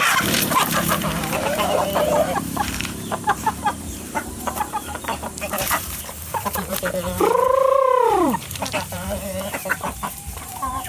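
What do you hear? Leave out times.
Shamo game chickens clucking as they forage.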